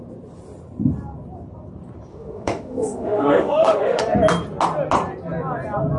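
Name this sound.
crowd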